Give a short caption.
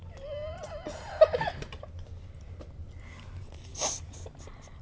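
Stifled laughter from a child.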